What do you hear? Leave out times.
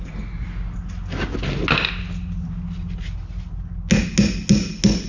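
Hammer blows driving a bearing onto a truck transmission countershaft (Eaton 13-speed auxiliary section). A quick group of about five blows comes first.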